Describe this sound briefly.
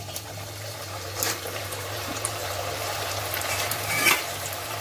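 Peeled, soaked field beans (mochai) deep-frying in hot oil in a kadai: a steady sizzle that builds as the oil foams up around the freshly added beans, with a couple of light knocks against the pan. The heavy foaming and sizzling come from moisture still on the beans boiling off.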